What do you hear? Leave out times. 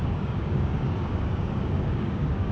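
Steady, low road and engine rumble of a moving car, heard from inside the cabin.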